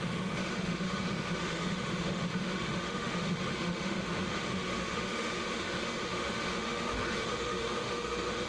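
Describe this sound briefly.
Small belt-driven metal lathe running steadily, its motor and drive giving a steady hum with fixed tones, while a center drill in the tailstock drill chuck is fed into a spinning bar of hot-rolled steel.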